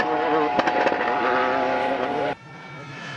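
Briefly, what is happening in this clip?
Rally cars at full throttle on a tarmac stage.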